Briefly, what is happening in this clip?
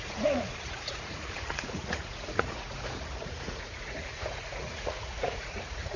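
Shallow creek trickling steadily.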